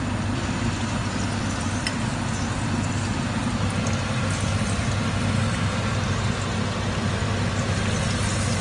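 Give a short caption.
Mackerel steaks sizzling and crackling in hot oil in a frying pan.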